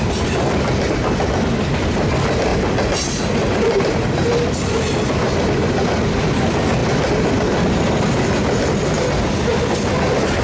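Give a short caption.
Freight cars rolling past, their steel wheels clicking over the rail joints in a steady rumble, with two brief high-pitched sounds along the way.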